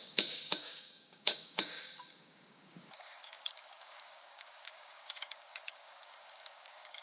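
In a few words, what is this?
brass drift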